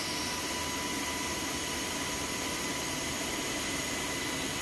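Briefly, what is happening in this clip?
Cabin noise inside a Black Hawk military helicopter in flight: a steady drone of turbines and rotors with a constant high whine made of several steady tones.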